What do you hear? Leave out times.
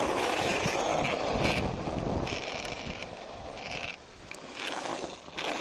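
Skateboard wheels rolling over rough asphalt: a loud, continuous gritty rumble with frequent short knocks, easing briefly a few times.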